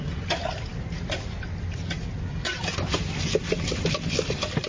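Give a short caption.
A steel spoon clinking and scraping against a steel bowl as bhel is stirred and tossed.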